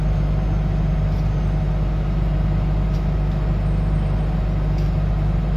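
Diesel engine of a Sunward rotary piling rig running steadily with a deep hum, with a few faint clicks over it.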